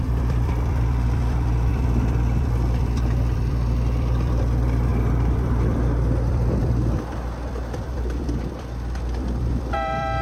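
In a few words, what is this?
miniature train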